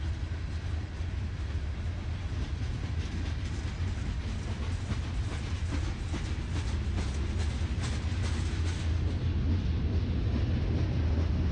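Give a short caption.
Freight cars of a mixed freight train rolling past at close range: a steady, heavy low rumble with rapid, continuous clicking of steel wheels on the rails.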